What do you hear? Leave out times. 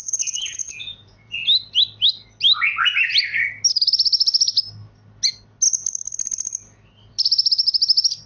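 Male Van Hasselt's sunbird (kolibri ninja) singing.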